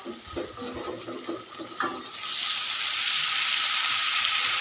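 Satay in gulai curry sauce being stirred with a spatula in a wok, then, a little over two seconds in, a loud steady sizzle sets in as the sauce fries and bubbles in the pan.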